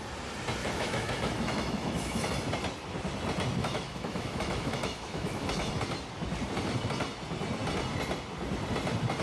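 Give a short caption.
A freight train hauled by an EF210 electric locomotive passes close by, its container flat wagons clattering over the rail joints in a steady rhythm.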